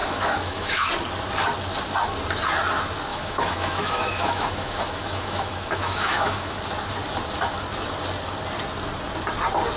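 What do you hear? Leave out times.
Wooden spatula stirring and scraping noodles around a non-stick pan, with irregular knocks against the pan over a steady sizzle of the noodles cooking in their last liquid.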